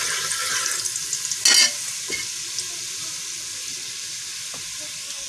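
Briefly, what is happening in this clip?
Hot oil sizzling and crackling in a pressure cooker as whole dried red chilies fry with garlic cloves and a bay leaf for a tadka.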